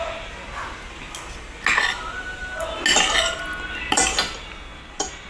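Metal spoon and fork clinking against a ceramic plate while eating: about seven sharp clinks, each with a short ring, starting about a second in, the loudest about three seconds in.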